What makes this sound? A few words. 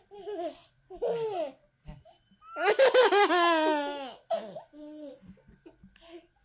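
child laughter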